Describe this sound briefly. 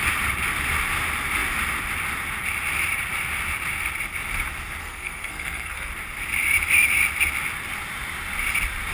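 Skis sliding on packed snow, a steady hiss, with wind rumbling on the microphone.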